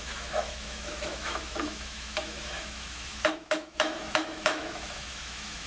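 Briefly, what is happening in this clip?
Shallots and garlic sizzling in olive oil and white wine in a large nonstick skillet as the wine reduces, stirred and scraped with a wooden spatula.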